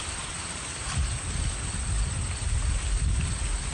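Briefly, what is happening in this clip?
Insects chirring steadily in a high, thin tone, with scattered low bumps of wind or handling on the microphone.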